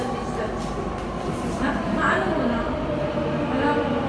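Doha Metro train running behind the platform screen doors: a steady rumble with hiss, as heard in the underground station.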